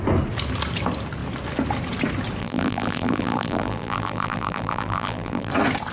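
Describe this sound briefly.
Thick carbopol and silicone-oil gel being stirred by hand with a plastic rod in a plastic bucket.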